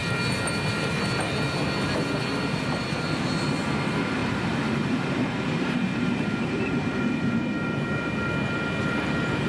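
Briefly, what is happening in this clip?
NSW 32 class 4-6-0 steam locomotive passing with a train of heritage carriages.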